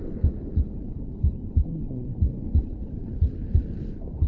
I wanted to create a better sounding womb environment, and so I created this sound in audacity by combining a recording of my breathing along with a heart beat at 60 bpm, underwater sounds to simulate the womb environment and to top it off there's the muffled sound of a female voice reading a story to her unborn child.
asmr, noise, womb, white, ambiance